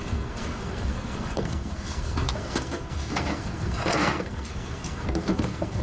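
Clicks and knocks of metal serving spoons and clear plastic lids on stainless steel steam-table pans, with a short scraping rustle about four seconds in, over a steady low kitchen hum.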